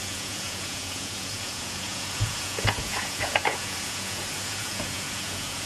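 Ground meat sizzling steadily in a frying pan, with a knock and a few brief clinks a little before the middle.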